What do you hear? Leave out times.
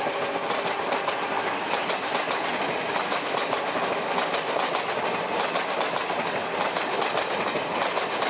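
Indian Railways WDM-3A diesel locomotive sounding its multi-tone horn.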